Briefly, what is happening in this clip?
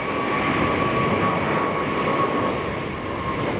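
Boeing 777-300ER's GE90 turbofans at takeoff thrust as the jet climbs out overhead: a loud, crackling rumble with a high fan whine that slowly falls in pitch as it passes and moves away.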